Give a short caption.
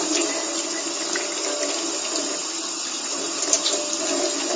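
Kitchen tap running in a steady stream into a stainless steel sink, splashing over a maroon-bellied conure bathing under it in a hand, with scattered small splashes and drips.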